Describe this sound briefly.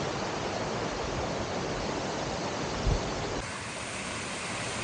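Rushing water of a rocky mountain stream and a waterfall over a check dam.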